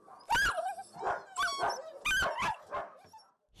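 Kennelled dogs barking and whining: about five short, high calls with gliding pitch, in quick succession.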